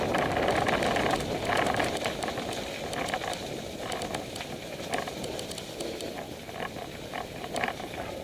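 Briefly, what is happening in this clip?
A mountain bike being ridden: steady rushing noise from the tyres and the air moving past.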